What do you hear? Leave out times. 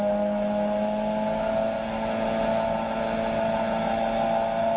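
Engine and pusher propeller of a weight-shift ultralight trike droning steadily in flight.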